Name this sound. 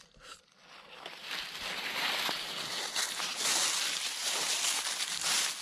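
footsteps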